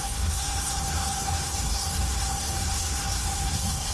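Room tone: a steady hiss with a low hum and a faint, thin steady whine underneath, with no distinct sounds.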